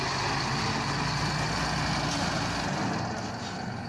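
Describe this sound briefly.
Fire tanker truck's engine running steadily, a low even hum under a hiss.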